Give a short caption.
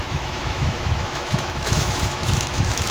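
Handling noise from a metal microphone and its chrome tripod stand being screwed together by hand.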